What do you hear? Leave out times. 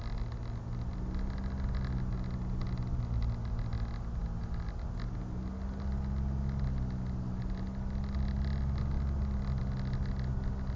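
Car engine and low road rumble heard from inside the cabin.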